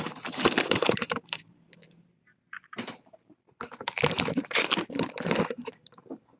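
Two bursts of rapid rustling and clicking, each about a second and a half long: one just after the start and one about three and a half seconds in.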